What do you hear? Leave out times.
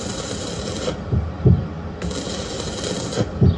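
Stick-welding arc from a 2.0 mm 6013 electrode at about 65 amps on thin square steel tubing, crackling and hissing.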